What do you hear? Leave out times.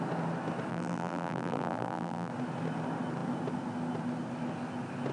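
Steady, unbroken rumble of rocket engines at liftoff from a film of rocket launches, played through loudspeakers and picked up by a phone.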